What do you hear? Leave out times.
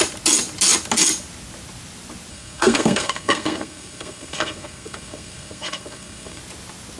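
Small bolts being worked loose from the metal chassis of a record-changer mechanism with a nut driver.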